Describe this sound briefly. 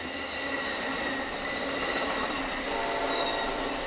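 Amtrak California Zephyr's bilevel Superliner passenger cars rolling past on jointed track, with steady wheel-on-rail noise and a thin high wheel squeal, fading as the train moves away.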